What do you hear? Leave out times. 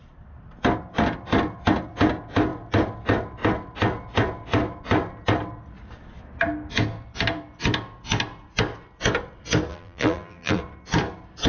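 Hammer pounding the tractor's new radiator bracket down to fit.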